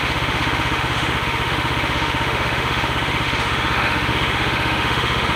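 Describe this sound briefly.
Portable bandsaw sawmill's small gas engine running steadily at a constant speed.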